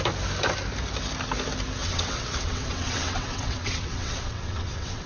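Items being handled and rummaged through in a dumpster: scattered short rustles and knocks, several in the first second and another near the end, over a steady low hum.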